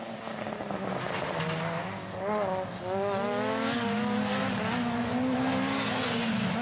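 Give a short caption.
Tuned Renault 5 GT Turbo race car's 1.4-litre turbocharged four-cylinder engine, heard from trackside as the car laps the circuit. The engine revs up and falls back again and again with gear changes and lifts for the corners.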